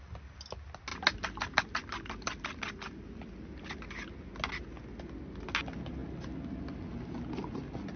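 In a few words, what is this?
egg beating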